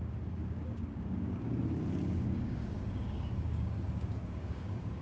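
City street traffic rumble, swelling louder for a moment as a vehicle passes about two seconds in.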